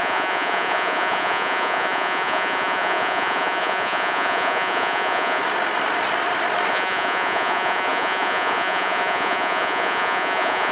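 Metal lathe running under cut, its tool turning a stringy chip off a spinning metal shaft: a steady gear-driven drone with a constant mid-pitched whine and scattered faint ticks.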